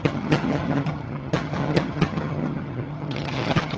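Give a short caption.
Aerial fireworks display: a rapid, unbroken stream of overlapping bangs and crackling shell bursts.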